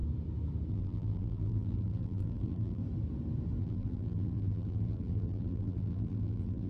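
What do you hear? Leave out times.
Jet airliner cabin noise in flight at a window seat over the wing: the engines and airflow make a loud, steady low rumble.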